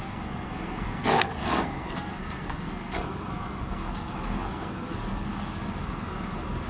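Heavy dump truck's diesel engine running steadily at low speed as the truck manoeuvres, with two short sharp knocks close together about one and a half seconds in.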